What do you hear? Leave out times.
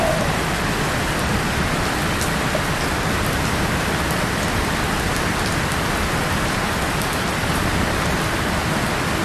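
Steady rain falling, a nature-sound track.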